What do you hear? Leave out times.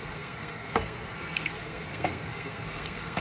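Small green peppers frying in hot oil: a steady sizzle with irregular pops and crackles scattered through it.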